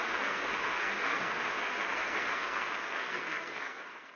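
Audience applauding: dense, steady clapping that fades out over the last second or so.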